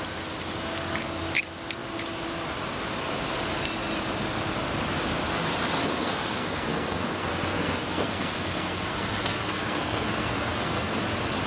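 Steady street traffic din with idling trucks, heard from high above, with a faint engine hum under it. One sharp knock about one and a half seconds in.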